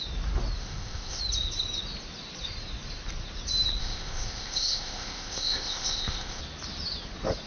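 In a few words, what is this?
bird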